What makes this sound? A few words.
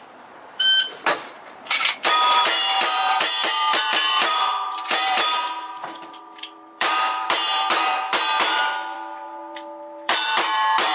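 gunshots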